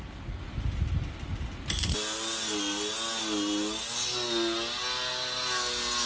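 A welding torch flame roars in a low, rough rumble with a few sharp clicks. About two seconds in this cuts abruptly to an angle grinder running on the steel rocker panel, its whine wavering up and down in pitch as it is pressed to the metal.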